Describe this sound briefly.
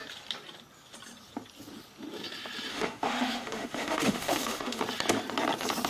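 Clattering knocks and rattles of a drain inspection camera and its push-rod cable being pulled back through the pipe.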